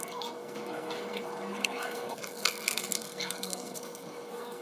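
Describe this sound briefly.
A drink with ice poured from a tumbler into a foam to-go cup.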